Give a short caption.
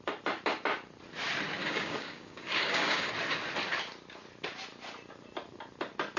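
Quick runs of light, sharp hammer taps, four or five at a time, knocking the plastic plugs out of a wooden chair frame to reach the screws beneath.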